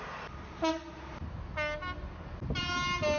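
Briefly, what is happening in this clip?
A rapid succession of British two-tone train horns from several different trains, a dozen or more short blasts, mostly high-low pairs, each clip cut off sharply into the next.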